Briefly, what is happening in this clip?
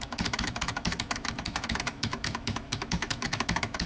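Rapid keyboard typing.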